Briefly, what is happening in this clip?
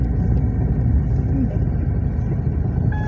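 Car cabin rumble of engine and tyres while driving slowly on a paved road.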